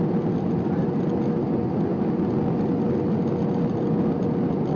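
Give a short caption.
Cabin noise inside an Airbus A320-family airliner descending to land: the steady rush of the jet engines and airflow.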